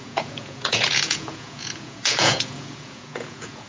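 Dry-erase marker writing on a whiteboard: a series of short taps and clicks as letters are put down, with one louder, sharper knock a little past the middle.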